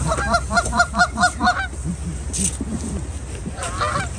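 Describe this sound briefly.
Canada geese honking in repeated series of short rapid calls, several birds overlapping.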